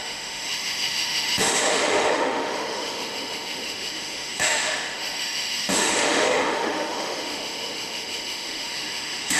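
Aerial firework shells bursting: four sharp booms, about one and a half, four and a half, five and a half and nine and a half seconds in, each trailing off in a long rolling echo.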